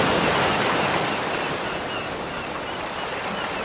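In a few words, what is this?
ocean surf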